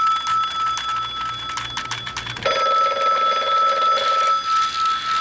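Telephone ringing in repeated trilling rings: one ring ends just as it starts, and another begins a little under two and a half seconds in and lasts about two seconds. Under it a battery toy train clicks and rattles along plastic track.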